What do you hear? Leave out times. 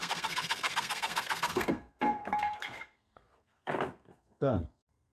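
Folding camping saw cutting through a 1x2 wooden board.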